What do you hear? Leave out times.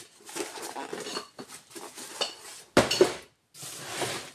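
Rummaging through a box of stored parts: hard objects clinking and clattering against each other in irregular handling noise, with a few sharper knocks.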